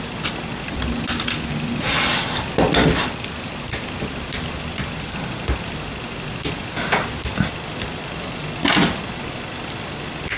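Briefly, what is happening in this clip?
Lego Technic pieces clicking irregularly as they are handled and pressed together by hand, pins snapping into beams and connectors.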